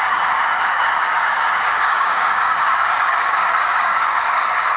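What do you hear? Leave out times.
HO-scale model diesel locomotives and coal train running across a bridge on a model railroad layout: a steady, loud mechanical running noise.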